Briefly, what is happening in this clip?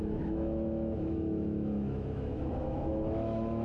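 HQ Holden race car's engine heard from onboard, running hard under racing load, its note climbing and dropping through gear changes.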